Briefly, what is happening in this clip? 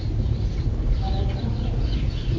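Birds chirping repeatedly in the background, with some low cooing-like sounds.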